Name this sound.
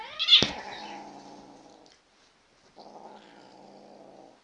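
cat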